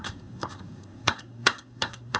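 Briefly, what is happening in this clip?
Chef's knife chopping kiwi fruit on a plastic cutting board.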